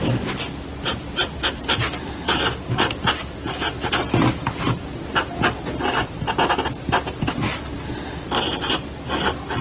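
Felt-tip marker writing a label on blue masking tape wrapped around a wire, in many short, faint scratching strokes.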